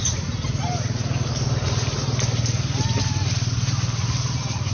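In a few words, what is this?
animal call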